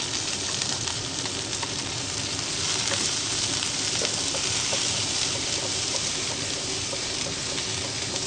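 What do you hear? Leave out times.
Wooden spatula scraping and tapping a nonstick wok as scrambled egg is stir-fried, in many sharp clicks over a steady low hum.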